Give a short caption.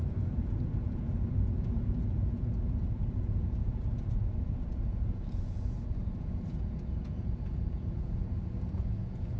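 Road and engine noise heard from inside a moving car: a steady low rumble of tyres and engine, the engine's hum shifting in pitch now and then as the car drives on.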